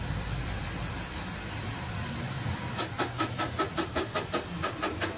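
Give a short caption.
Gas welding torch hissing steadily as it welds a steel two-stroke exhaust expansion chamber.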